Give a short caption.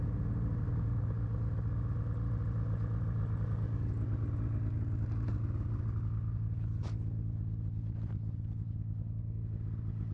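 Snowmobile engine running.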